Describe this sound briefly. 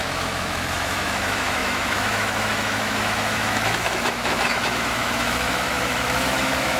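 Heavy diesel engines of a wheeled excavator and tractor running steadily.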